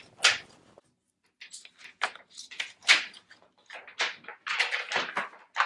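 Rustling and crinkling as plastic packaging and felt play pieces are handled on a table, in a string of short, irregular bursts.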